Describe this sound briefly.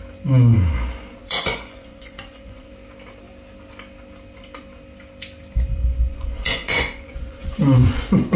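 Metal spoon clinking against a dish while scooping food.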